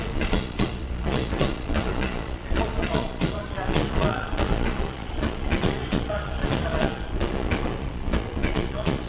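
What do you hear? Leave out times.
E257 series electric multiple unit running into the station: a steady low rumble with dense clicking and clattering as its wheels pass over rail joints and points.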